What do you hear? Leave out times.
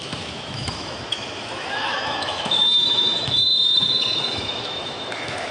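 Volleyball match in a reverberant gym.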